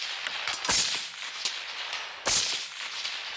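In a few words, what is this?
rifle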